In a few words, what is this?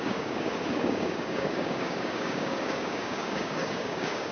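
freight train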